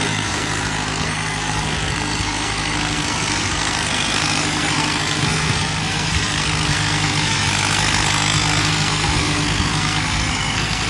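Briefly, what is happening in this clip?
Modified Mahindra Arjun 605 DI MS tractor's diesel engine running under load while it pulls a spring-tine cultivator through soil.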